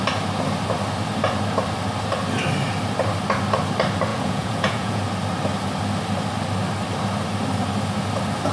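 Garlic and onion sizzling in a wok as a wooden spatula stirs and scrapes them, with sharp knocks of the spatula against the pan, most of them in the first five seconds. A steady low hum runs underneath.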